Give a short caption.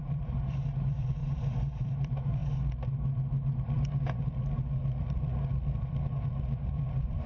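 Steady rush of wind and tyre noise on a bike-mounted camera's microphone while riding at race speed on wet roads.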